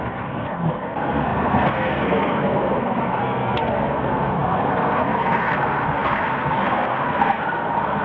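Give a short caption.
A car driving, heard from inside.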